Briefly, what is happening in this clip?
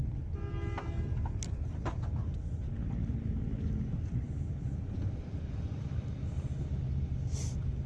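Steady low, engine-like rumble throughout, with scattered light clicks as the spinning reel and terminal tackle are handled.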